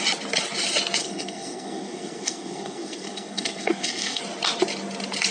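A paper sheet rustling and crinkling as hands fold and crease it into an origami module: scattered short crackles and clicks over a faint steady hum.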